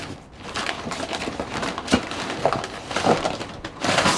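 Thick brown kraft paper wrapping being torn and crumpled off a boxed EV charger unit: a run of irregular rustling rips and crackles, the loudest about three and a half seconds in.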